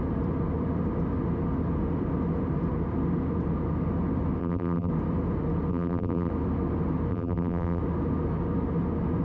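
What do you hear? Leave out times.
Steady cabin drone of an Airbus A320-232 in flight: its IAE V2500 engines and the airflow over the fuselage, a loud even roar with several steady hum tones running through it and no change in pitch or level.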